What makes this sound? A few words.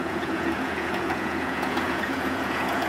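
model train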